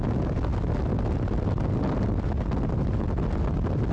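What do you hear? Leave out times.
Freefall wind rushing over a skydiver's camera microphone.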